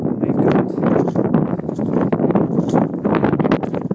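Wind buffeting a phone's microphone, loud and gusty, with rough rumbling from the phone being moved about.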